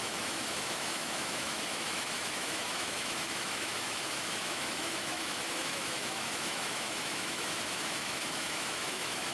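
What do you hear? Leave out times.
Steady rush of flowing water, an even hiss that does not change.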